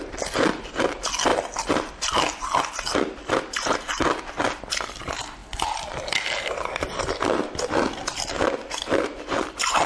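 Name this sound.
ice eating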